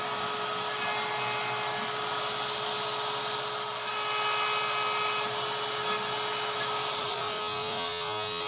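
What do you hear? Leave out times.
Shapeoko 3 CNC router's spindle running at a steady, high whine while its bit carves lettering into a wooden sign.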